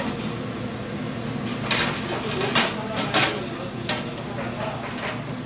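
Metal pot lid clanking and clattering as it is lifted off a stockpot with metal tongs: several sharp clacks, two louder than the rest, over the steady drone of kitchen ventilation.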